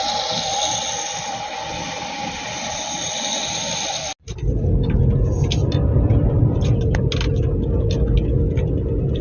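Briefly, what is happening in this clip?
Inside a 4x4 driving slowly along a snow-covered forest track: a steady low engine and tyre rumble with frequent small clicks and rattles from the cabin.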